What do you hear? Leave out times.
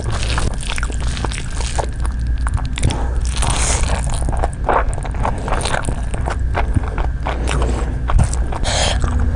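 A person chewing and biting into spicy chicken and Schezwan fried rice eaten by hand: a continuous run of short mouth clicks and crunches.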